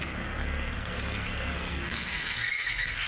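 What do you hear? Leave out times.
A hand squishing raw boneless chicken pieces through a wet chilli and ginger-garlic marinade in a glass bowl: soft squelching with a few faint clicks.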